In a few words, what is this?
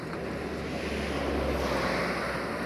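vehicle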